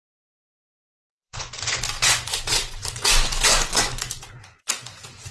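Foil trading-card pack being torn open and its wrapper crinkled, a dense crackle of about three seconds. A single sharp snap and a short rustle follow about four and a half seconds in.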